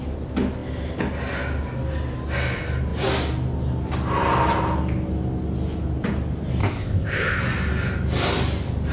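A woman breathing hard through a set of weighted burpees with dumbbells, a sharp loud breath about every second or so. A few short knocks from her landings and the dumbbells, over a steady low hum.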